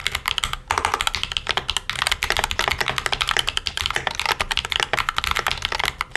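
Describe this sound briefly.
Steady fast typing on a Freebird60 mechanical keyboard with Gateron Milky Yellow CAP V2 linear switches on a brass plate without plate foam, under mStone Cherry-profile keycaps.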